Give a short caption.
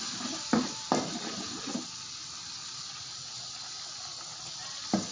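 Chopped aromatics frying in hot oil in an aluminium wok.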